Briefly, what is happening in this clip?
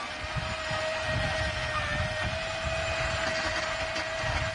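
Milwaukee M18 Fuel brushless cordless chainsaw running at full speed and cutting through a fallen branch, a steady high whine.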